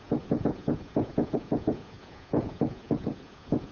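A stylus tapping and knocking on a tablet screen while words are handwritten, in quick clusters of light taps separated by short pauses.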